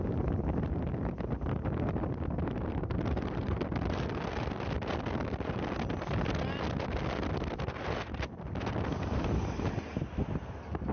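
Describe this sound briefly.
Strong wind buffeting the phone's microphone, a heavy rumbling rush mixed with passing car traffic.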